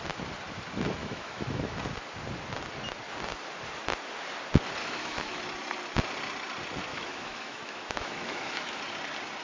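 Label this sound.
wind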